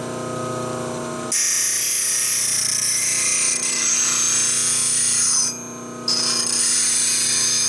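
Bench grinder with a 180-grit CBN wheel running with a steady hum. About one and a half seconds in, a hook tool's edge is pressed to the wheel and a loud, high grinding hiss starts. It drops out for about half a second past the middle as the tool comes off the wheel, then resumes, as the hook's edge is reshaped with a light touch.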